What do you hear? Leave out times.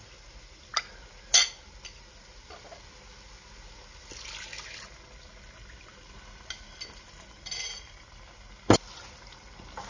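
Kitchen handling sounds at a metal cooking pot: scattered clinks and knocks of a bowl and spoon against the pot.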